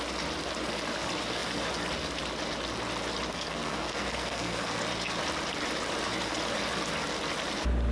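Thickened sauce sizzling and bubbling in a wok around fried chicken pieces: a steady hiss with fine crackle. Near the end it cuts off suddenly, leaving a low room hum.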